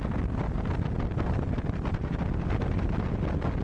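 Heavy wind buffeting the microphone over a boat's outboard motor running at speed, loud and steady throughout.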